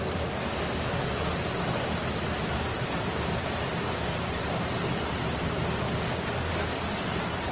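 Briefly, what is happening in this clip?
Steady rush of fast water pouring through a hydropower intake's steel trash rack, churning around the lowered tines of the automatic rake cleaner.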